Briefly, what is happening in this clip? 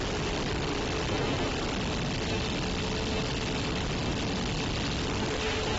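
Loud, continuous rushing of airflow buffeting the onboard camera microphone of a model aircraft in fast flight.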